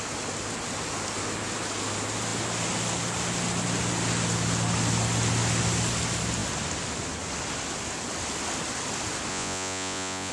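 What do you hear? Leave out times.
Fast, muddy floodwater of the overflowing Boquet River rushing and churning: a loud, steady rush of water.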